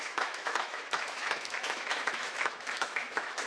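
A small roomful of people applauding, with many overlapping hand claps.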